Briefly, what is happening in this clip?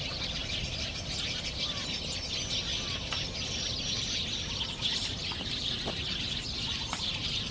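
A dense, continuous chorus of birds chirping and calling.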